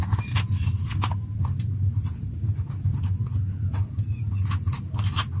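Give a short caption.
A small knife cutting the stems and seed cores out of green bell peppers over a steel plate: many crisp clicks and crunches, with short chirping squeaks between them. A steady low hum lies underneath.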